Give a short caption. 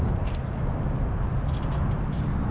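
An engine running steadily with a low, even rumble, with a few light clicks on top.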